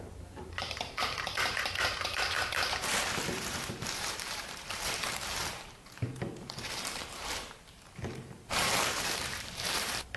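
Clear plastic bread bag crinkling and rustling as buns are handled in it, in two spells: a long one of dense crackles and a shorter one near the end. It opens with a single knock.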